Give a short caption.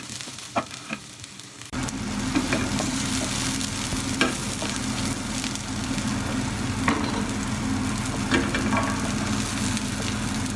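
Chopped onion and garlic sizzling in hot oil in a nonstick frying pan, stirred with a wooden spatula that clicks and scrapes against the pan.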